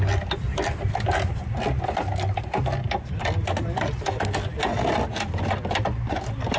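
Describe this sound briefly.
Hand tools clicking and tapping irregularly on the bus's old metal body trim as rusted trim screws are worked loose, over a steady low hum.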